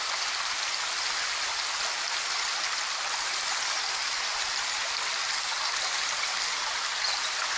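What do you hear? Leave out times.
A small woodland stream flowing, a steady rushing and babbling of water.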